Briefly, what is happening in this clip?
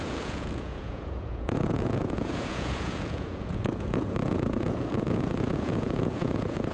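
Fireworks display: a dense, continuous crackling and popping of aerial shells and ground fountains going off together.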